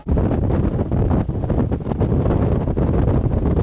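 Strong wind buffeting the camera microphone on an open ship's deck, a loud, gusty rumble. It drops out for a moment just after the start, then comes back louder.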